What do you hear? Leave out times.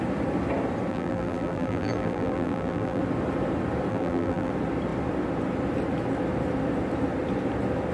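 Steady loud hum of running machinery in a pump room, holding several fixed tones.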